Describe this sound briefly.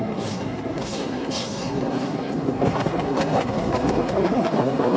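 A Tandy Center Subway car running on its track, coming closer and getting louder as it passes near, its wheels clicking over the rail joints.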